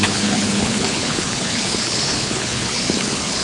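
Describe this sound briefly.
Outdoor ambience while walking on brick paving: footsteps.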